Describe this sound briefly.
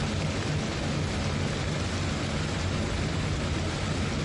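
Floating pond fountain spraying, its falling water splashing steadily onto the pond, with wind rumbling on the microphone.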